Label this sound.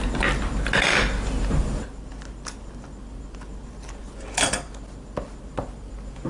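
pens and paper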